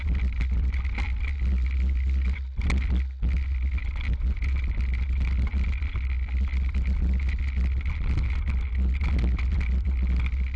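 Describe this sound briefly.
Hardtail mountain bike rolling fast down a rough dirt trail, heard from a handlebar-mounted camera.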